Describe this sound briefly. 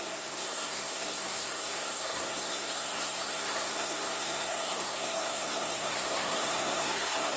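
Wood-Mizer LT70 portable band sawmill running steadily.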